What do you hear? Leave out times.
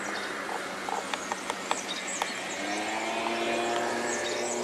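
Light footsteps on a stony dirt path, over a faint steady hum whose pitch drifts slowly.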